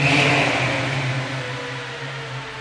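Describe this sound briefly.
350 cubic inch Chevrolet small-block V8 idling steadily, with five quick blips of the throttle.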